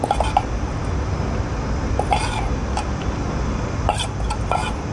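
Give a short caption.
Stainless steel mixing bowl clinking as it is handled and tapped: scattered single clinks.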